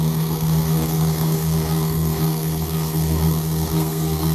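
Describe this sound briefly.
Cordless drill running continuously, spinning a bolt in its chuck to wind electrical tape off a big roll.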